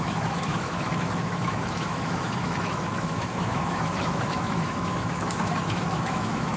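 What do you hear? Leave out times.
Clear stream babbling steadily, with water trickling and splashing off the paddles of a turning wooden water wheel.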